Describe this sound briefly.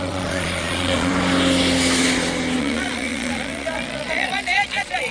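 A motor vehicle's engine drone passing by.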